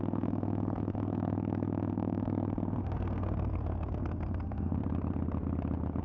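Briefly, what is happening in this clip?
Harley-Davidson Sportster Forty-Eight's 1200 cc V-twin running loud through Vance & Hines exhaust pipes while the bike is ridden, a steady deep note.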